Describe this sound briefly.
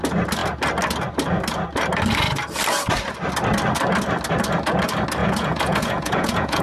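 6 hp Milwaukee (Associated) hit-and-miss gas engine running, its valve gear, igniter and governor making a fast, steady mechanical clatter.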